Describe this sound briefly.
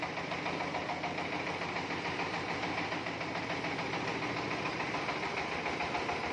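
The diesel engine of a trailer-mounted mobile rice mill running steadily at constant speed, with a fast, even beat of firing strokes.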